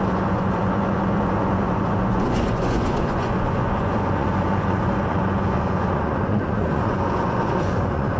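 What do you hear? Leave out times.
Semi-truck's diesel engine running steadily while cruising down the road, a low drone that stays even throughout, with tyre and road noise.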